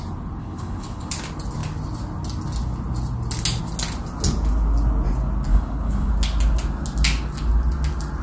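Indian ringneck parakeet picking at a hanging plastic hole-ball foraging toy with its beak to get at a treat inside: irregular sharp clicks and scrapes of beak on plastic.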